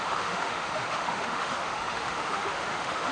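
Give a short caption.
Shallow creek running steadily over rocks and stones in a riffle.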